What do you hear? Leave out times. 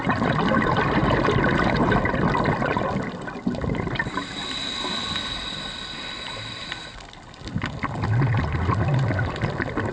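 Scuba diver breathing through a regulator underwater.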